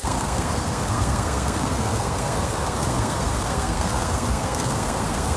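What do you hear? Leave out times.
Heavy rain falling steadily.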